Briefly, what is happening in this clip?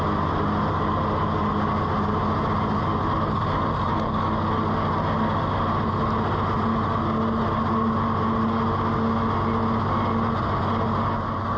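Oliver 70 tractor's six-cylinder gasoline engine running steadily while the tractor is driven.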